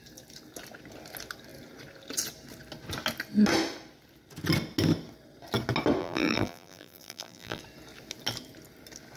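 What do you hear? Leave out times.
Cutlery clinking and scraping on dishes during a meal.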